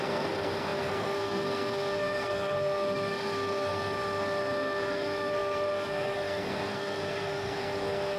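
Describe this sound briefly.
Forsun 1325C nesting CNC router running, its spindle giving a steady whine of several held tones over a constant rushing noise like a vacuum.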